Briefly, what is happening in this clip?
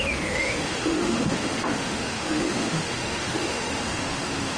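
Steady hiss of steam from two standing steam tank locomotives, a BR Standard 4MT 2-6-4T and an LMS 'Jinty' 0-6-0T, with a few scattered clanks and knocks.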